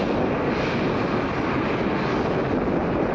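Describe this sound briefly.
Jet airliner, a Boeing 737-800, taxiing with its engines running low, a steady rushing noise mixed with wind buffeting the microphone.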